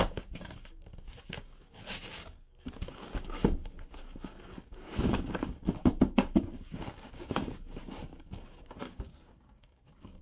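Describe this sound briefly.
A cardboard case sealed with packing tape being handled and torn open.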